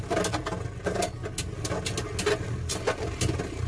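Two Beyblade Burst spinning tops, Helios Volcano and Brave Valkyrie, whirring as they spin and clashing again and again in a plastic stadium: an irregular run of sharp clacks over a steady low whir.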